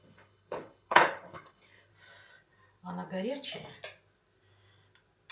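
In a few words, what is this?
pot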